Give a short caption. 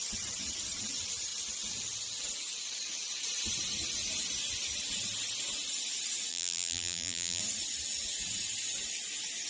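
Bag-on-valve aerosol can filling and crimping line running: a steady hiss over uneven low mechanical noise.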